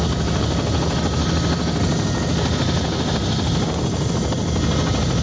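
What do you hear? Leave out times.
Helicopter rotor and engine heard from inside the cabin in flight: a loud, steady drone that doesn't change.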